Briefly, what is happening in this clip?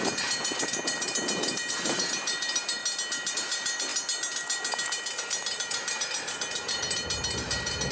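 Passenger coaches rolling past close by, wheels clattering over the rails.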